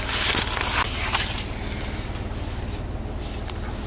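Rustling handling noise lasting about a second, with one sharp click about half a second in, then a low steady hum with a few faint ticks.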